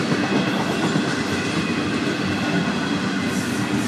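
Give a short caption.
Double-stack container well cars of a freight train rolling past at steady speed, their steel wheels clattering and rumbling on the rails.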